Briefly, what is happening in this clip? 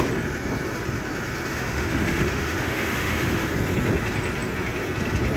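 Steady rumble of engine and road noise from on board a moving road vehicle.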